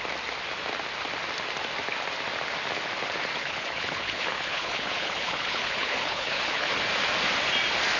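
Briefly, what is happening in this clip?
Heavy monsoon rain pouring down on a flooded road.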